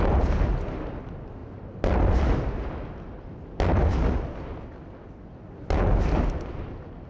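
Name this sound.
fireworks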